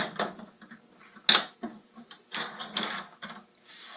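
Several sharp clicks and light knocks of small objects being handled, the loudest about one and a half seconds in.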